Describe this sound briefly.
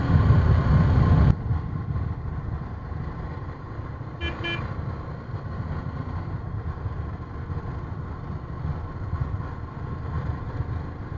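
Motorcycle on the move.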